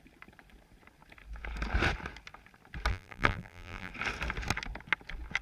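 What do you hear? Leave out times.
Muffled underwater sound picked up through a GoPro's waterproof housing on a chum pot: irregular clicks and knocks.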